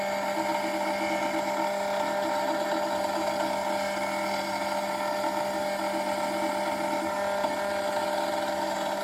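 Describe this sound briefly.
Sec-9 PRO key cutting machine running steadily with a whine as its cutter mills a high-security car-key blade.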